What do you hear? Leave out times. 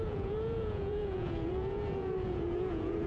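Micro sprint car's motorcycle engine at high revs on a dirt oval, heard on board.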